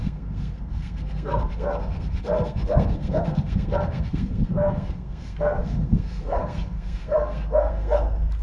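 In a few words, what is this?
dog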